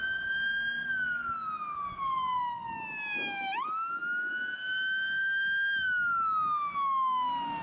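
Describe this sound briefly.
Fire engine siren in wail mode: each cycle climbs quickly.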